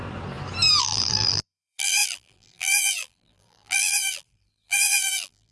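A wavering call sliding down in pitch over a low hum, cut off abruptly about one and a half seconds in. Then four short, evenly spaced bleats, about one a second.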